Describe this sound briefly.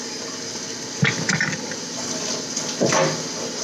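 Kitchen clatter as a knife is handled and knocks against a cutting board while the ends of a banana are cut off: scattered sharp knocks and clinks at irregular intervals over a steady faint background noise.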